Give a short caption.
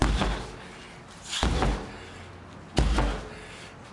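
A 16 lb sledgehammer repeatedly striking a big rubber tractor tire.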